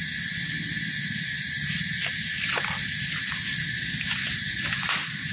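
Steady high-pitched insect drone over a low rumble, with one sharp click about five seconds in.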